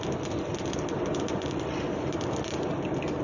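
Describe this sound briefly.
Charcoal fire being blown by a hand-cranked blower, a steady rushing of air and flame.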